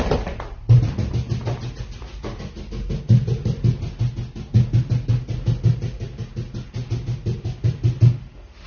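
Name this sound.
tapping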